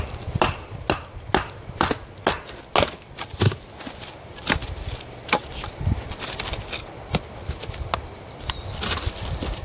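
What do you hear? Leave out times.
Batoning: a wooden baton knocking on the back of a knife blade driven into a piece of wood to split it open.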